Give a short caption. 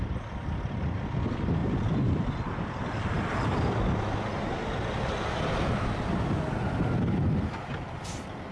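A Peterbilt 379 semi truck's Caterpillar C15 inline-six turbo diesel idling with a steady low rumble.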